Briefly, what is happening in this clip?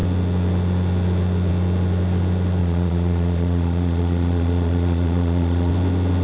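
Dash 8 Q400 turboprop's Pratt & Whitney PW150A engines and six-blade propellers running steadily in flight, heard from inside the cabin beside the propeller as a loud, even drone with a low hum.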